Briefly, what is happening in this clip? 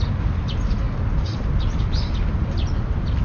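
Small birds chirping: many short, quick calls, often overlapping, throughout, over a steady low rumble.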